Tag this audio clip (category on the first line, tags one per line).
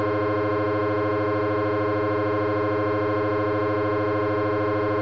Sound effects > Other mechanisms, engines, machines
train
motor
mover
railway
2-stroke
rail
railroad
v16
locomotive
prime
567
diesel
engine
freight
emd
notch